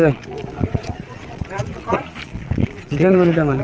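A man talking in short phrases with pauses, and a few sharp clicks between them, the loudest about a second in.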